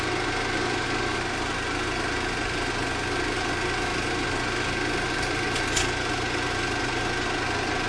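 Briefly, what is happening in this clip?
16mm film projector running: a steady mechanical whir and hum.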